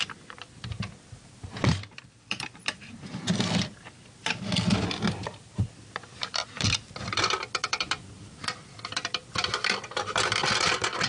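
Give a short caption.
Irregular clicks, knocks and rattles of a metal carrying case and the vintage multimeter inside being handled by hand.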